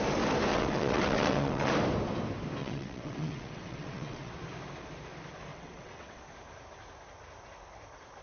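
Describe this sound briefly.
JR 381 series limited express electric train approaching and running past at speed, its wheels clattering in a regular clickety-clack.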